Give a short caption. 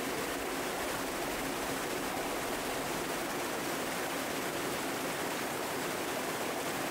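Steady outdoor background noise, an even rush with no distinct events.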